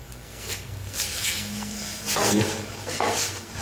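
Mostly quiet small-room tone with a few faint clicks of handling, then a man's brief spoken hesitation, 'e', about two and a half seconds in.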